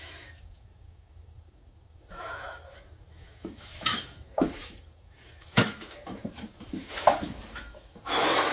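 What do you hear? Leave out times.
A lifter breathing hard under a loaded barbell.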